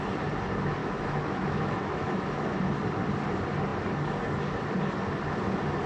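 Steady room noise: a low hum under an even hiss, unchanging throughout, with no distinct knocks or strokes.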